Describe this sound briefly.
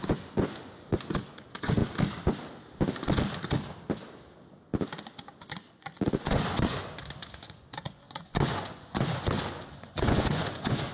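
Firework display mortars firing the grand finale at close range: shells launching and bursting in quick succession, many sharp bangs overlapping.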